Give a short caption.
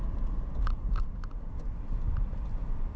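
A car driving on a winding road: a steady low rumble of engine and road noise, with the engine hum rising and falling a little in pitch.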